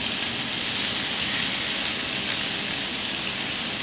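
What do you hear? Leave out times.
Steady sizzling hiss.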